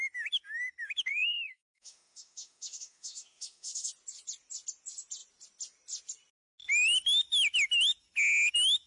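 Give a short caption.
Birds singing.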